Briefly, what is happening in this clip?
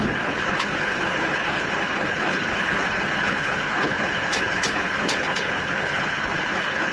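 Fire engine idling steadily close by.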